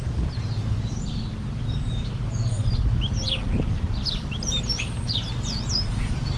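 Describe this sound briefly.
Many small birds chirping in quick, short, overlapping notes, over a steady low background rumble.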